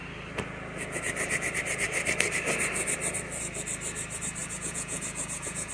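Small hand brush scrubbing back and forth on shaggy carpet in quick, even strokes, about six or seven a second, starting about half a second in. It is agitating a spotting solvent into a paint stain.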